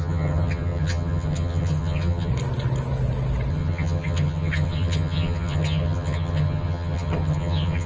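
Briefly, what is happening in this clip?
A cat chewing and lapping food from a plate, with many small wet clicks and smacks over a steady low hum.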